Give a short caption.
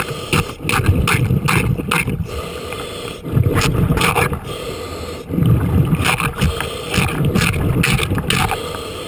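Scuba diver breathing through a regulator underwater.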